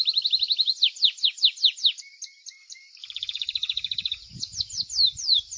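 Domestic canary singing continuously: fast trills of repeated downward-sweeping notes, switching to a new trill type every second or so.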